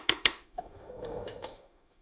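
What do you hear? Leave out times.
Hand ratchet clicking in several quick bursts of even, metallic clicks while the cylinder-head cover bolts are backed out.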